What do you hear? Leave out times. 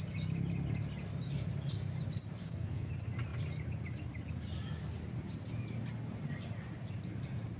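Insects keep up a steady high-pitched drone, with many short falling bird chirps over it and a faint low rumble underneath.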